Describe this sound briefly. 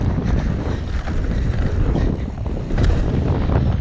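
Downhill mountain bike ridden fast over a rough, rooty dirt trail: constant wind buffeting the camera microphone and tyre noise, broken by frequent sharp knocks and rattles as the bike hits roots and bumps.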